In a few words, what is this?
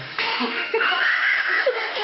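laughter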